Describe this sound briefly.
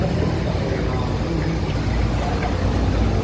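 Exhaust camshaft oil control valve solenoid on a 2013 Hyundai Elantra engine being switched by a scan tool's active test, heard as faint ticks over a steady low rumble.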